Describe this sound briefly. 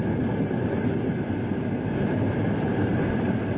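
Frecciarossa ETR 500 high-speed electric train running past along the platform: a steady rolling noise from the passenger cars.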